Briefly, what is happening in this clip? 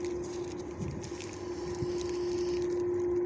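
A steady mechanical hum holding one constant pitch, over low rumbling noise.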